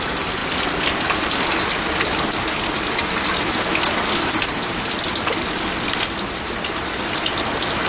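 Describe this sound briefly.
Floodwater running: a steady, even rush of water.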